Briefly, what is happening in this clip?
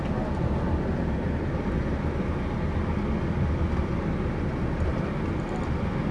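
Inside the cabin of a 1992 Neoplan AN340/3 bus underway: its Detroit Diesel Series 60 inline-six diesel runs steadily under the rumble of tyres and road noise.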